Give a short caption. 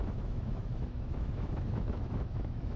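Jet ski engine running at a steady cruising speed while towing, with wind buffeting the microphone and the rush of the wake.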